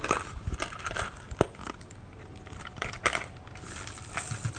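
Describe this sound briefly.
Small plastic sequins and beads rattling and tinkling as they are tipped into plastic trays, with clicks from small containers being opened and handled.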